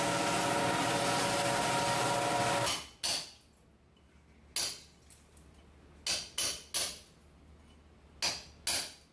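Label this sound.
hammer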